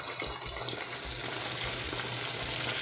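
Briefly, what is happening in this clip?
Flour-battered brook trout fillets frying in a pan of hot oil.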